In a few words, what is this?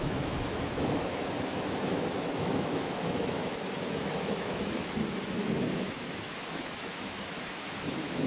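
thunderstorm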